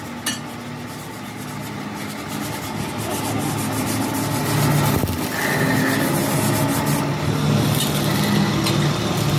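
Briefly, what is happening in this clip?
Steel plates and pipes knocking and clinking as they are handled and fitted together.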